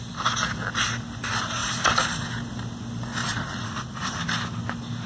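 Paper pages of a hardcover picture book being handled and turned: a run of light scrapes and crackles, the sharpest about two seconds in, with a few smaller ones toward the end.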